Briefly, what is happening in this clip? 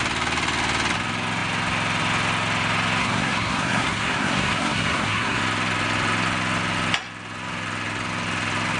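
Small engine of a remote-controlled shed buggy running steadily at a constant speed.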